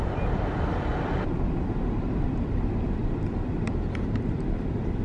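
Car driving with a window open: steady wind rush and road noise. The hiss thins about one and a half seconds in.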